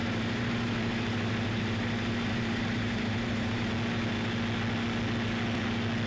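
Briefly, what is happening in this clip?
Cessna 172's piston engine and propeller running steadily in flight, heard from inside the cabin as a constant low hum with an even hiss of airflow over it.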